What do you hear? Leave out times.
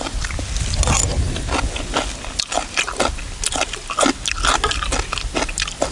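Close-up eating of a Thai pounded cucumber salad: wet chewing and smacking, with a quick run of crisp crunches and clicks throughout.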